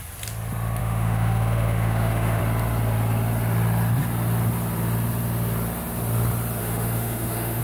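Tractor engine running steadily while driving along a forest skid trail; it comes in about half a second in.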